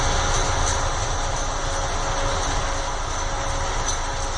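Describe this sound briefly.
Railway track tamping machine running along the rails as it moves away, its engine and wheel noise growing gradually fainter, with a few light clicks.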